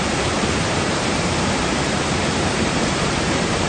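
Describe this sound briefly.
Steady rush of mountain stream water.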